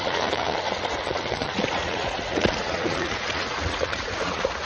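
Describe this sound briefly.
A dense mass of fish thrashing in shallow water inside a tightened harvest net. It makes a continuous splashing, with many small slaps and splashes.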